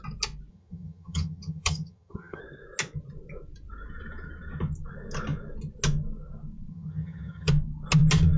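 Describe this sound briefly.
Irregular clicks, taps and rustling of hands handling a Dell D620 laptop's plastic parts while freeing its display cable and lifting off the screen assembly.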